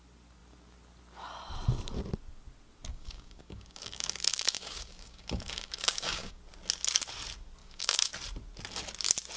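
Thick slime full of white beads being squeezed and kneaded by hand, starting about one and a half seconds in. The beads give a rapid run of crackling crunches, and the thick base clicks.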